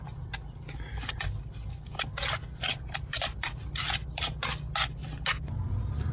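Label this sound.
spoon and bowl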